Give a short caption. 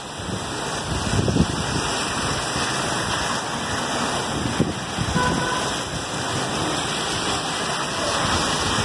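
Heavy rain pouring onto a paved street, a steady hiss.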